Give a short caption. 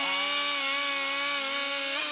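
Two-stroke chainsaw running at high revs, sawing pine.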